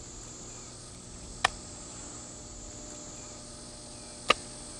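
Two sharp slaps about three seconds apart as wet clay is trodden and worked by hand. Under them runs a steady high insect drone.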